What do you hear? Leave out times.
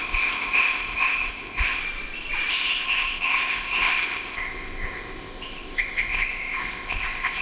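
Forest insects chirring.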